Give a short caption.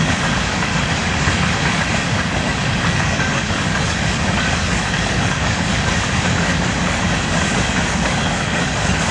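Covered hopper cars of a BNSF unit grain train rolling past, a steady noise of steel wheels on the rails with no break or change.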